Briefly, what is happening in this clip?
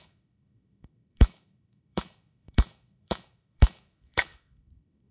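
Gammo P25 CO2 air pistol firing eight sharp shots.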